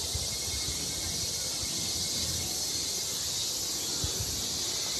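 Steady high-pitched drone of a chorus of insects, with a low rumble underneath.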